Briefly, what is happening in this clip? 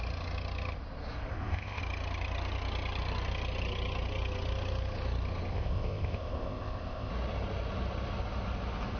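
Slow, heavy road traffic close by: tractors towing loaded sugarcane trailers, a lorry and motorbikes, their engines making a steady loud low rumble.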